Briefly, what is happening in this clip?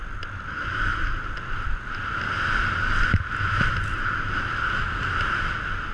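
Skis running through deep powder snow, heard from the skier's own camera with wind on its microphone: a steady rushing that swells and fades with the turns. A few sharp knocks cut through it.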